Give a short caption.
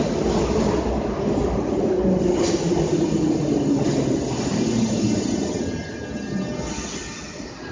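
Soviet-type 81-717M/714M metro train pulling into an underground station and braking to a stop.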